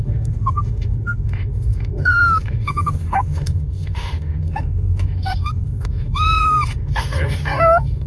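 Maltese dog whining in a string of short high calls, some bending up and down in pitch, over the steady low rumble of the car.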